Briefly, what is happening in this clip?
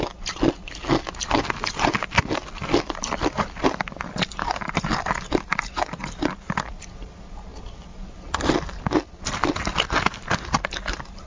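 Ice dusted with matcha powder being bitten and chewed, close-miked.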